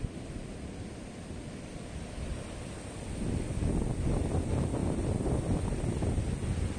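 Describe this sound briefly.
Ocean surf breaking and washing up a sandy beach, a steady hiss, with wind buffeting the microphone in gusts.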